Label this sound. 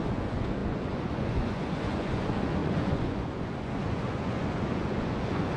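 river rapids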